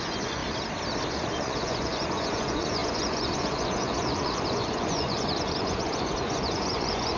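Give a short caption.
A distant train running past across open fields: a steady low rumble that grows a little louder.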